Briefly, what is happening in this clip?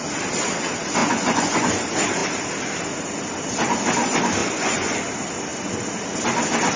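Automatic corrugated-box partition assembly machine running.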